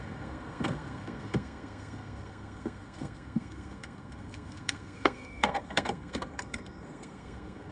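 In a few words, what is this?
wheelchair restraints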